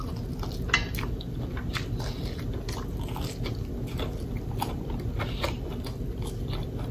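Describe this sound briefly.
Close-miked biting and chewing of a fried chicken wing.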